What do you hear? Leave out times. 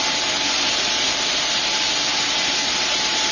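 Automatic rollover car wash at work: its brushes and water spray make a steady, loud rushing hiss.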